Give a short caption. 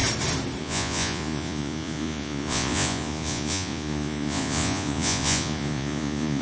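Intermodal freight train of wagons carrying lorry trailers rolling past at speed: a continuous rumble with a steady hum and sharp wheel clicks at irregular intervals.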